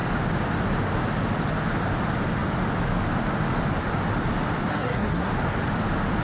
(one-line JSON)
{"title": "Pempelfort, Düsseldorf, Deutschland - Düsseldorf, Münstertherme, swim hall", "date": "2013-01-14 08:30:00", "description": "Inside an old, classical designed public swim hall. The sound of the empty hall ventilation and heating system and the silent gurgle and splishes of the water in the pool.\nIn the distance accents and voices of workers who clean the place.\nThis recording is part of the intermedia sound art exhibition project - sonic states\nsoundmap nrw -topographic field recordings, social ambiences and art places", "latitude": "51.24", "longitude": "6.78", "altitude": "43", "timezone": "Europe/Berlin"}